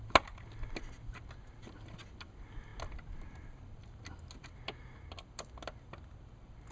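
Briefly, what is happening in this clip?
Scattered light clicks and taps from a wooden expanding trellis being handled and held against a house wall.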